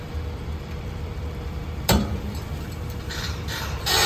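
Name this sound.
excavator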